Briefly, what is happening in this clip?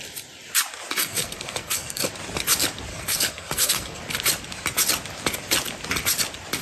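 Peeled cassava root being grated on a red metal grater.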